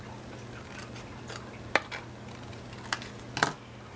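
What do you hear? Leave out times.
Paper and craft supplies handled on a cutting mat: a few scattered short clicks and rustles.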